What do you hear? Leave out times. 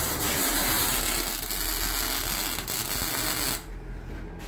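Dual-pulse MIG welding arc from a RETOP MIG 200 welder, crackling and hissing as wire is fed into the weld.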